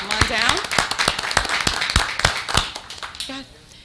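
Audience applause: a few people clapping, the claps sharp and distinct, with voices underneath. It dies away about three and a half seconds in.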